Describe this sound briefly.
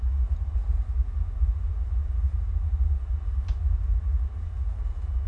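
Steady low rumble on a home security camera recording's audio.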